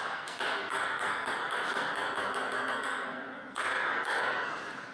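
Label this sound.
table tennis ball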